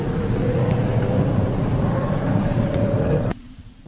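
Cabin noise of an electric car built on a Renault chassis with a DC traction motor, in motion: a steady road rumble with a faint whine that slowly rises in pitch as it gathers speed. The sound cuts off abruptly about three and a half seconds in.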